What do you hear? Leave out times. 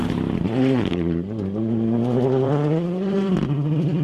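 M-Sport Ford Fiesta Rally2's 1.5-litre turbocharged three-cylinder engine driven flat out, revving hard with its pitch climbing and dropping over and over as it shifts gears and lifts through slides. The sound changes abruptly several times as it jumps between passes of the car.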